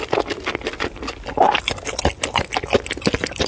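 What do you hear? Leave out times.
Close-miked wet chewing, lip-smacking and slurping of saucy noodles and dumplings: a dense run of small sticky clicks and squelches.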